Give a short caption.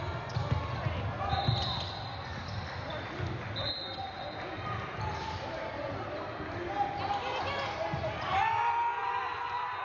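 Basketball game in a large gym: a basketball bouncing on the hardwood court, with indistinct voices and shouts from players and spectators echoing through the hall.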